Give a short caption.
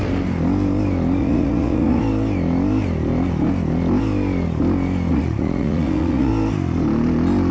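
Dirt bike engine revving up and down as it is ridden.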